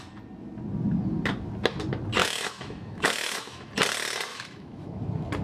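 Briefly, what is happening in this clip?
Socket ratchet clicking in repeated short strokes as the bolts holding a pit bike's rear brake caliper are tightened.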